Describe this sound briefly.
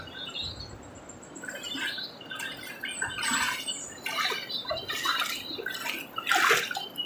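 River water splashing and sloshing. First come scattered separate splashes.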